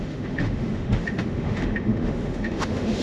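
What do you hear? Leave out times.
Steady road and tyre noise inside the cabin of a moving Tesla Model Y, an electric car with no engine sound.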